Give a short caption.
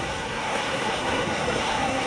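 Eurocopter EC135 twin-turbine helicopter lifting off and climbing away overhead: continuous rotor and engine noise with a steady high whine.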